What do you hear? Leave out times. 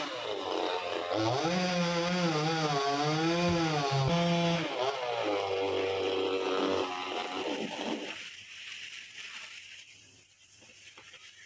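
Chainsaw running as it cuts into a coconut palm trunk, its engine pitch rising and falling repeatedly in two long spells of cutting with a quieter pause between.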